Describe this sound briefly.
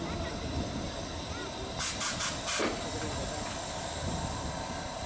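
Steam locomotive on a turntable with steam hissing steadily.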